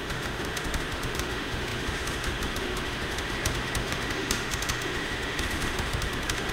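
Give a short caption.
Typing on a computer keyboard: quick, irregular key clicks over a steady low background hum.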